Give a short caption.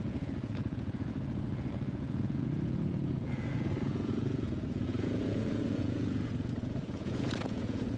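KTM 500 EXC-F single-cylinder four-stroke dirt bike engine running on a trail ride, the revs rising and falling with the throttle.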